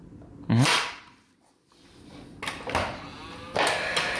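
Paslode cordless gas-powered 18-gauge nail gun being readied: a loud sharp bang about a second in, then a few sharp clicks and a short whir as its nose is pressed against the beading.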